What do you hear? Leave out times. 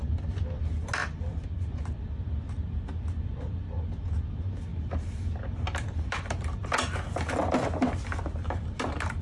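Hand tools and metal parts clicking and clattering as the flexible-shaft drive inside the plastic drum of a Ridgid K9-204 drain cleaning machine is taken apart.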